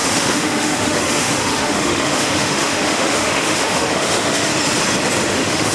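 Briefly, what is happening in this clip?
Double-stack container freight train passing at speed: a steady rumble with the clatter of wheels over the rail joints.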